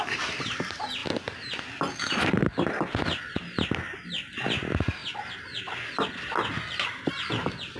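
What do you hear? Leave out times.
Chickens clucking and chicks peeping in short falling chirps, over the knocking and rolling of a stone roller on a granite grinding slab (ammi) as soft boiled banana is crushed.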